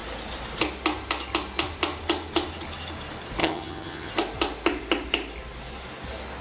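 A thin stick worked quickly up and down inside a copper bottle, knocking and scraping against its inside at about four strokes a second. The strokes come in two runs, one starting about half a second in and the next about three seconds in.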